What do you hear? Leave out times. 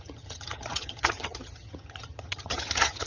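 Clear plastic bags and wrapping crinkling and rustling as they are handled, in irregular bursts.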